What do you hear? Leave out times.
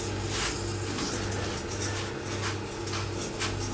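Metal apple corer being worked into a Golden apple, giving faint, repeated scraping strokes as it cuts through the flesh.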